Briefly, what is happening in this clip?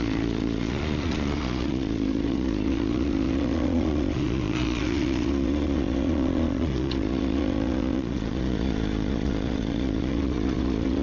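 Single-cylinder off-road engine running while riding over rough ground, its pitch rising and falling with the throttle throughout.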